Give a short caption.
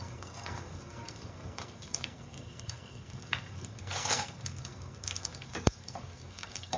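A tempering of mustard seeds, cumin, fenugreek and dried red chillies sizzling in hot ghee in an aluminium pressure cooker.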